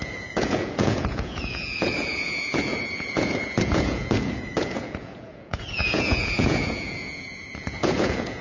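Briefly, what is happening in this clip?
Mascletà firework display: dense bangs and crackling from bursting shells.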